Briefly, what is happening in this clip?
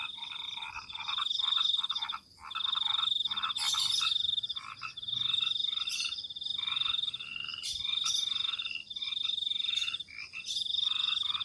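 A chorus of frogs calling, many overlapping croaks that pause in short gaps, over a steady high-pitched trill, with an occasional sharp click.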